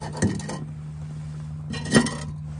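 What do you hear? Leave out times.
Lit candles in glass jars knocking into the metal frame of a Vesta candle heater.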